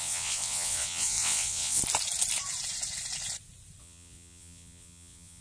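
Hot oil sizzling in a wok around fried fish steaks being lifted out, with a few sharp clicks of the spatula against the pan. The sizzle cuts off suddenly about three and a half seconds in, leaving faint room tone.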